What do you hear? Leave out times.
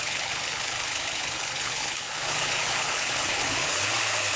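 2010 Mazda MX-5's 2.0-litre four-cylinder engine idling and being revved in a few short blips, first heard at the engine bay.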